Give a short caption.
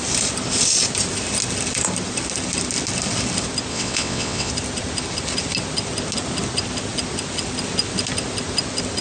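Omega pocket-watch movement in a skeleton wristwatch ticking faintly, quickly and evenly. A few soft rustles come as the watch is turned in the hand.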